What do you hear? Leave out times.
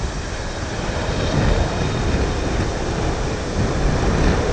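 Jet engines of a twin-engine Boeing airliner on landing approach: a steady low rumble with a faint high whine, under gusts of wind buffeting the microphone.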